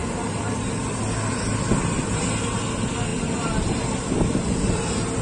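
Steady running noise of a moving vehicle: an even rumble and rush that holds level throughout.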